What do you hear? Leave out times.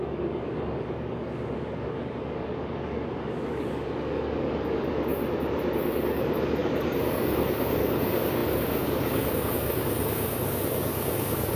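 A freight train led by two GE diesel locomotives, a C40-8W and a C44-9W, approaching and passing.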